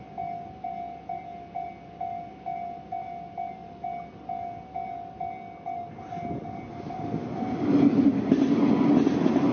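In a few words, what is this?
level crossing bell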